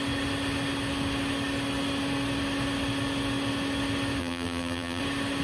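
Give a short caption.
Electric motor of a shop-vacuum-style smoke blower running steadily at full speed with an even whine, blowing smoke into a plumbing vent stack during a smoke test.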